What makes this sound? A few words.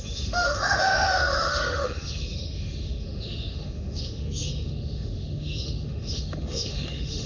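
rooster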